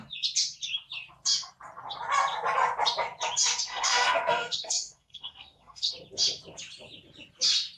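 Baby monkey giving repeated short, high-pitched squeaks and chirps while being cleaned. About one and a half seconds in, a denser, rougher run of calls lasts several seconds.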